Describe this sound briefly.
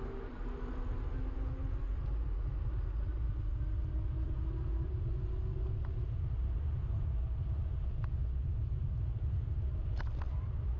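City street traffic heard from a moving electric scooter.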